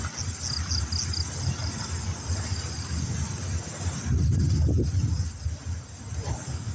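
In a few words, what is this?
insects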